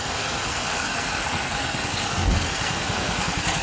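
Freshly overhauled Renault Kwid three-cylinder petrol engine idling steadily and quietly on its first run-in after the rebuild, sounding nicely silent. A brief low thump about two and a half seconds in.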